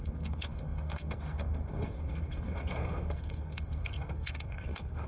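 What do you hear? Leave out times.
Ignition-coil electrical connectors being pushed back on by hand.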